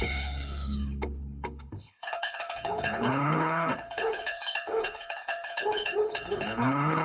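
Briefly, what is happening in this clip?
Farm-animal calls.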